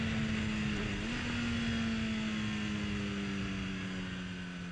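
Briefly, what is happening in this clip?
Honda CBR600RR's inline-four engine running at speed, its note rising and falling with the throttle, over heavy wind rush on the helmet-camera microphone.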